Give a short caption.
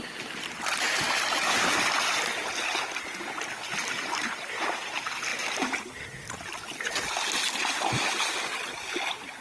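A large hooked wels catfish thrashing at the water's surface close in, in uneven surges of splashing and sloshing.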